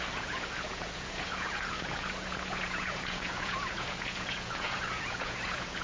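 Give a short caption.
A swarm of bats squeaking and fluttering: a faint, dense stream of short high chitters.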